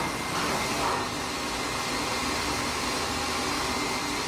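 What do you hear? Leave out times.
WEEKE CNC woodworking machining center running: a steady mechanical whirring noise with a thin, high whine held on one pitch.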